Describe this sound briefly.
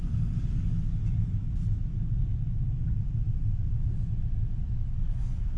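Stock Toyota GR Yaris, its 1.6-litre turbocharged three-cylinder G16E-GTS engine heard with road noise in city driving.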